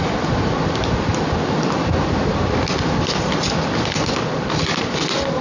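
A folded paper invoice being unfolded and handled, giving a string of crisp, irregular paper crackles over the last three seconds, over a steady low background hiss.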